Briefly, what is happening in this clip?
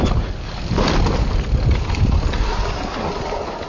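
Mountain bike riding down a dirt trail.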